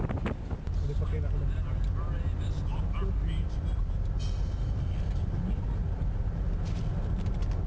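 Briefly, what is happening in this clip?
Steady low rumble of a car on the move, heard from inside the cabin, with faint voices in the car.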